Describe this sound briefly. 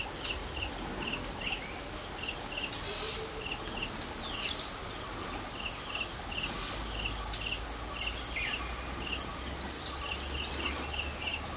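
Wetland insects, crickets among them, chirping in short repeated pulses over a steady high trilling buzz, with a few sharper high chirps mixed in.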